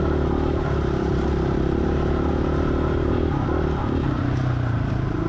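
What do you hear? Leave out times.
KTM 500 dirt bike's single-cylinder four-stroke engine running under way at trail pace, mostly steady.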